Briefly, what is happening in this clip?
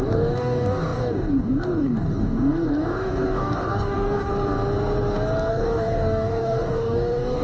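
On-board sound of a non-wing dirt sprint car's engine at racing speed.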